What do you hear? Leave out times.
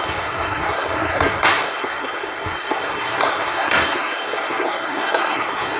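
Steady rushing of a room air cooler running, its fan and water giving an even whoosh, with now and then a sharp slap of flip-flops on a marble floor.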